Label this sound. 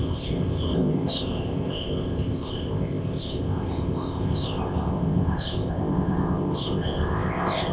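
bird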